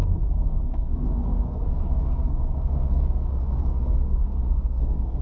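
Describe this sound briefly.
Car being driven, heard from inside the cabin: a steady low rumble of engine and road noise. Faint engine tones rise and fall now and then as the car speeds up and slows.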